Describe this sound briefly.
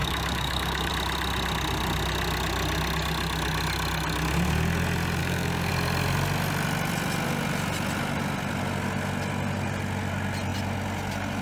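Massey Ferguson 261 tractor's Perkins 3.7L four-cylinder diesel idling steadily.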